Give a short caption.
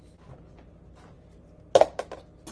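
Scattered light clicks and knocks of small objects being handled.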